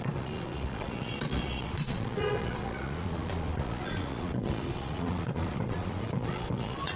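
Heavy curved cleaver chopping goat meat on a round wooden log block: sharp, irregular chops, roughly one or two a second. A vehicle horn toots briefly about two and a half seconds in, over street background noise.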